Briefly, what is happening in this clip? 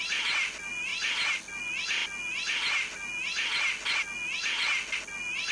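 Two cats caterwauling in a fight. Faint low yowls build into a rapid run of about ten loud yowls as the cats clash.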